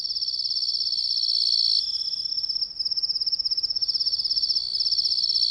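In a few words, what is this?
cricket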